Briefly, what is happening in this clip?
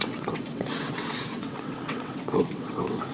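Pug licking and mouthing peanut butter off a cracker.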